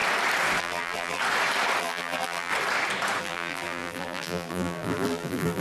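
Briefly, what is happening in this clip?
Spectators applauding a won badminton rally.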